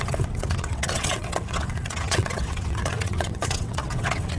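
Metal spoon clinking and scraping against a stainless steel mixing bowl as a seafood salad of cockles in their shells and shrimp is tossed: a quick, irregular run of clicks and clatters.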